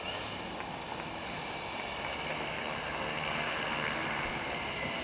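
Radio-controlled model Yak aerobatic plane's motor and propeller running steadily as it taxis on grass.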